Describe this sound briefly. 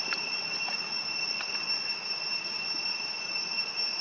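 Insects droning steadily at one high pitch, with a higher overtone, over a faint hiss and a few soft ticks.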